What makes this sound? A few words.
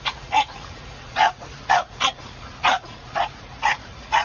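dog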